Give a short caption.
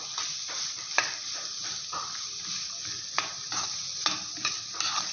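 Diced carrots and green beans sizzling in ghee in a non-stick kadai.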